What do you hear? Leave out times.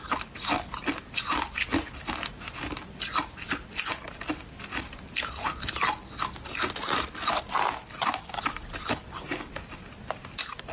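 Hard clear ice being bitten and chewed, a continuous run of crisp cracking crunches.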